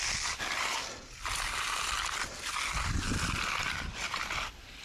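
Hand tools brushing and scraping across the surface of freshly poured concrete, in repeated strokes about a second long with short breaks between them.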